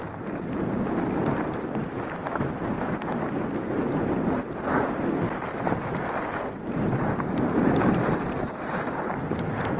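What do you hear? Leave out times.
Wind rushing over a helmet-mounted camera's microphone while skiing downhill, mixed with skis hissing and scraping on packed snow.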